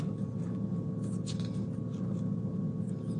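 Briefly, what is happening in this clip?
Pages of a spiral-bound desk calendar being flipped over by hand: several soft paper swishes and rustles, over a steady low hum.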